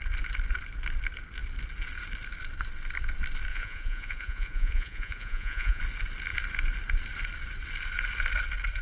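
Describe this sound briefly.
Mountain bike descending a rough dirt trail at speed: wind buffeting the camera's microphone as a steady low rumble, with a constant higher whir and scattered knocks and rattles from bumps in the trail.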